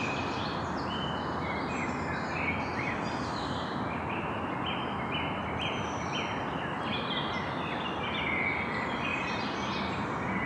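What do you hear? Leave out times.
Evening forest ambience: a chorus of many birds chirping and calling at once over a steady background hiss.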